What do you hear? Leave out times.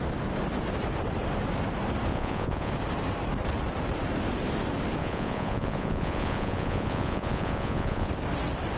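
Strong wind buffeting the microphone of a deck camera on an offshore racing yacht under sail, over a steady rush of sea and water along the hull. The noise is loud and even throughout, with no distinct knocks or tones.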